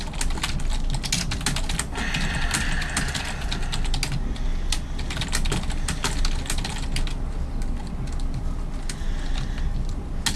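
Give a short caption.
Typing on a computer keyboard: irregular key clicks in short runs with pauses between them.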